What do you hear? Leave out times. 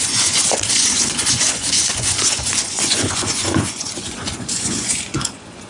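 Close handling noise of gloved hands working a small screwdriver on a laptop's bottom-panel screws: rustling of the disposable gloves and small clicks and scrapes of metal on the screws.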